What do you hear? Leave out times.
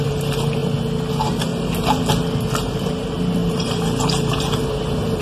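Knife working through a raw whole chicken being deboned on a glass cutting board: soft wet clicks and small taps throughout.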